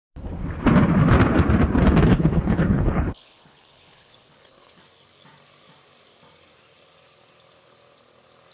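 A very loud burst of rough noise for about three seconds that cuts off suddenly, then insects droning steadily in a high pitch.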